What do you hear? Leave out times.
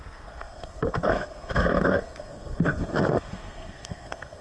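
Muffled underwater stream noise picked up by a submerged camera in its waterproof housing, with a steady low hum.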